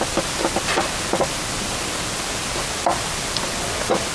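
Scattered small clicks and taps of a screwdriver, screw and parts being handled as a relay is screwed into place under a car's dash: a quick run of clicks in the first second and a half, then three sharper clicks, the loudest about three seconds in.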